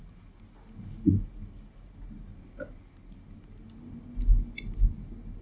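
Plastic Lego bricks clicking faintly as they are handled and pressed together, with a few soft thumps.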